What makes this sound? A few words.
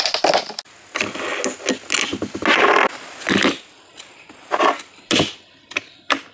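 angle grinder disc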